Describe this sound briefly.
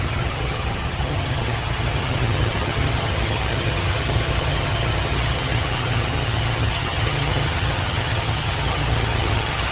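Diesel tractor engine running hard under load while dragging a disc harrow through ploughed soil: a steady, wavering low drone with an even hiss over it.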